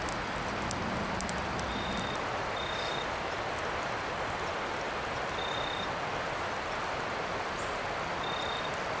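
Campfire burning hot over a steady rushing hiss, with a few sharp crackles and pops, the loudest two about a half and one seconds in. A short, high, steady peep recurs four times.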